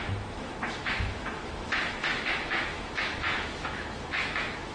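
Chalk writing on a blackboard: short taps and scrapes in irregular clusters, a few each second, as letters and symbols are drawn.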